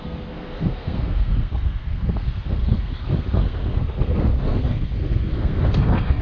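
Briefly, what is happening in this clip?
Strong gusting wind buffeting the microphone, rising and easing in irregular gusts.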